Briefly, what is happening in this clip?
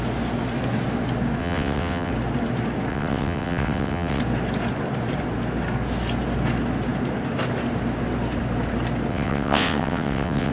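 Steady hum inside a Shinkansen passenger car standing at a station, with a low steady tone under the noise and a few faint clicks.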